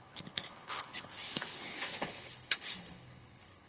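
A few light clicks and taps, about six of them scattered over the first three seconds, over a faint low room hum.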